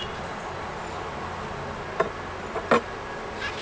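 Honeybees buzzing steadily around an opened hive, with a few short sharp clicks about two and three seconds in.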